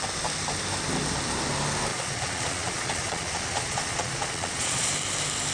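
Ceramic chef's knife chopping a celery stalk on a bamboo cutting board: quick, even taps about four to five a second. Under it, a steady sizzle of onion and garlic sautéing in a pan, with a low steady hum.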